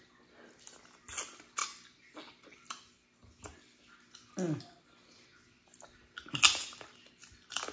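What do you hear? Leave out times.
Boiled crawfish shells being cracked and peeled by hand: a scattered series of sharp cracks and snaps, with chewing and sucking mouth sounds.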